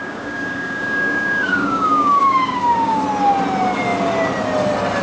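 A siren-like tone from a rail inspection draisine holds steady at a high pitch, then winds slowly down in pitch over about four seconds, over the low hum of the draisine's diesel engine running.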